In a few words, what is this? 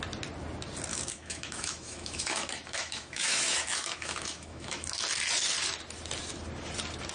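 paper wrapping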